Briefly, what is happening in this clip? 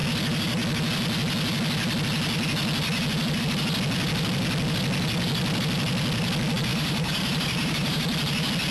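Jaguar 4.2-litre XK straight-six running loud and steady at idle on a test stand, through open, unmuffled exhaust pipes, during a cold-start run.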